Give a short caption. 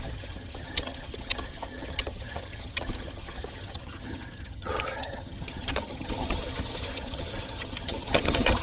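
Mountain bike being ridden down a wet, rooty forest trail, picked up by an action camera: constant rattling and clicking from the bike over the rough ground, with a low rumble underneath.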